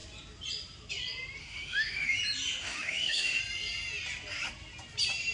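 Several birds calling over one another in a busy run of chirps and squawks, with rising and falling whistled notes, busiest in the middle.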